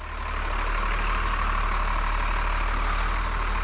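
A large vehicle engine idling steadily, a low even rumble that builds up over the first half second and then holds.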